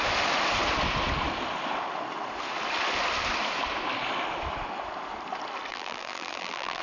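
Wind-driven lake waves breaking and washing up a concrete boat ramp, a rushing wash that surges near the start and again about halfway through. Strong wind buffets the microphone in gusts underneath.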